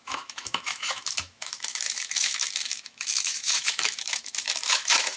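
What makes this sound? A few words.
card pack wrapper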